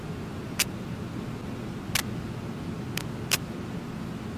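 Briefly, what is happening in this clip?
Steady low rush of a waterfall.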